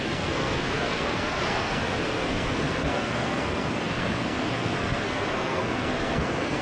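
Steady hubbub of a large indoor museum hall: distant crowd voices blended into an even wash of noise, with a few soft knocks.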